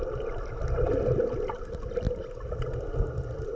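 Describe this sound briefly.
Underwater ambience recorded by a GoPro just below the surface: a steady muffled rumble with wavering water gurgling and a few faint clicks.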